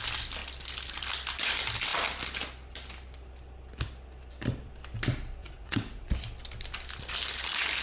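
Foil trading-card pack wrapper crinkling and tearing open in the hands, with a handful of short sharp clicks in the quieter middle stretch as cards are handled.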